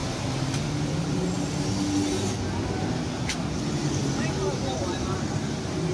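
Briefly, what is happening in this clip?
Busy street ambience.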